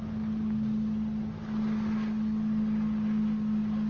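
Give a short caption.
A boat engine idling, a steady low hum that does not change in pitch, with faint voices in the background.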